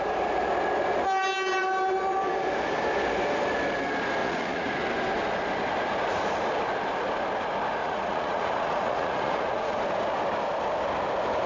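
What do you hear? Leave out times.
Container freight trains passing, their wagon wheels clattering over the rail joints.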